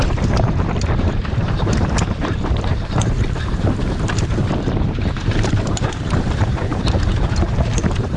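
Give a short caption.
Mountain bike riding fast down a rough forest trail, heard through an action camera's microphone: heavy wind buffeting and tyre rumble, with frequent sharp clicks and rattles from the bike over rough ground.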